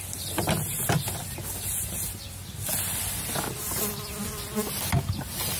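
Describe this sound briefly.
Scattered wooden knocks and clunks from a homemade hand-lever chipboard hay press as its lever is pulled down and the hay is packed.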